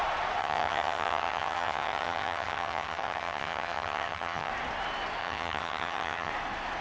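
Football stadium crowd cheering a touchdown: a steady wash of many voices that slowly dies down.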